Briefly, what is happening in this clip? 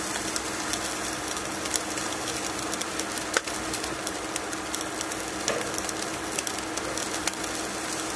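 Salmon fillet on aluminium foil sizzling over the heat: a steady hiss with frequent small crackles and pops, over a steady low hum.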